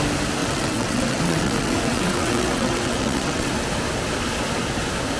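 Waterfall on a mountain stream, white water pouring over rocks in a steady, loud rush. Short low hums of changing pitch come and go beneath it.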